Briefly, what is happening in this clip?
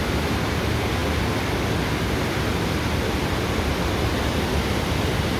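Steady rush of water streaming at speed over the ride surface of a standing-wave surf simulator, an even, loud rushing noise with no let-up.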